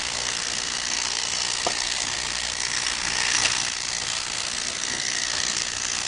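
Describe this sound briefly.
Ultrasonic cleaner running.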